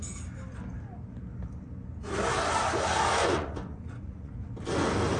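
Two bursts of rough hissing, rubbing noise as a car is let down on a hydraulic floor jack onto wooden wheel cribs: a longer burst of about a second and a half in the middle and a shorter one near the end.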